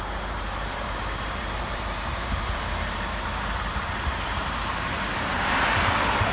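Road traffic noise: a steady low rumble, with a vehicle passing and swelling louder near the end.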